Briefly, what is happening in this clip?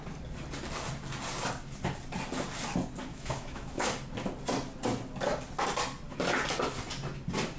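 Cardboard card box being opened and a shiny hockey-card pack wrapper crinkling and tearing.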